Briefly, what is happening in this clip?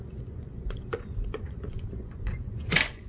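Fire crackling inside a toaster with cell phones burning in its slots: scattered small clicks and ticks.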